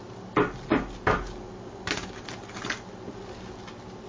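Tarot cards being handled and laid down on a table: a handful of sharp taps and light clicks, the loudest near the end.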